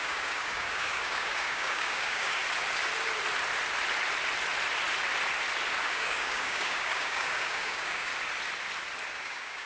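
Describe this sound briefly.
The last low string-orchestra notes die away.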